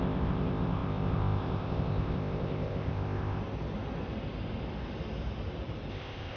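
Twin-engine jet airliner climbing away just after takeoff, its engines a steady low rumble that slowly fades.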